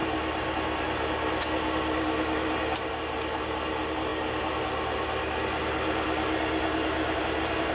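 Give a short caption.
Small Chinese mini lathe running with its chuck spinning at a constant speed, giving a steady motor hum with a held whine and a few faint ticks.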